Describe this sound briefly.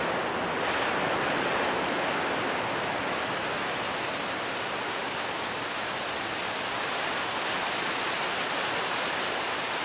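Ocean surf breaking on a beach: a continuous rush of waves that swells and eases.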